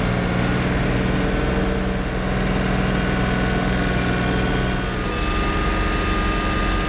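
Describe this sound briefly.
John Deere compact tractor engine running, heard from inside its cab.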